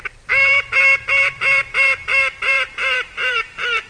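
Mallard hen quacking: a regular run of about a dozen nasal quacks, roughly four a second, starting about half a second in and slowing and dropping in pitch toward the end, in the pattern of a hen mallard's descending call.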